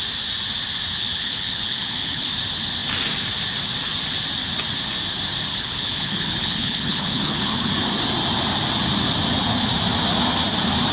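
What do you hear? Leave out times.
Steady high-pitched insect drone.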